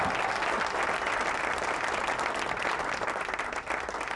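A crowd applauding: dense clapping that thins out and gets quieter near the end.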